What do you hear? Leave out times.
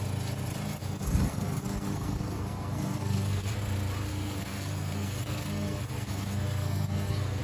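Small engine running steadily, its pitch and level shifting a little at times.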